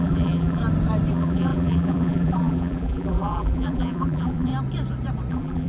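Car engine and road noise heard from inside the cabin of a moving vehicle. The engine's steady hum steps down in pitch about two and a half seconds in.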